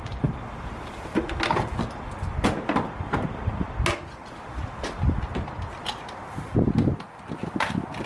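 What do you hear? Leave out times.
Irregular wooden knocks and thumps as a Henry vacuum cleaner is lifted into a wooden shed and set down, its body and hose bumping against the shed's boards.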